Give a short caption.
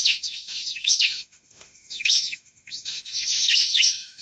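Bar-winged prinia (ciblek) singing loudly in high, rapid phrases of quickly repeated sharp notes, one phrase after another with short breaks between them.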